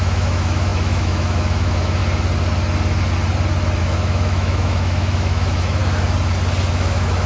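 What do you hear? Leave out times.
Gas-engine pressure washer rig running steadily, a constant low engine hum.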